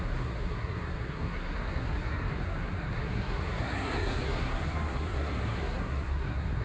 Linsen Rd., Taoyuan - in front of the underpass
in front of the underpass, Hours of traffic noise, Sony PCM D50 + Soundman OKM II